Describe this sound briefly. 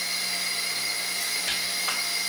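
Steady mechanical hum with a high whine and hiss, unchanging throughout.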